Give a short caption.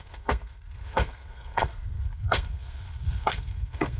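Axe chopping into a tree branch.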